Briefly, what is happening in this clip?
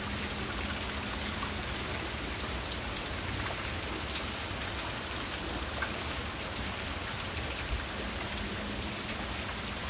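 Heavy, steady rain falling on a waterlogged yard: an even hiss with scattered ticks of drops landing close by.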